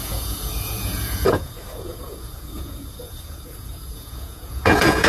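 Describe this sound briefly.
Kitchen sounds at a gas hob and a non-stick frying pan: a quick run of about six sharp clicks early on, a faint hiss.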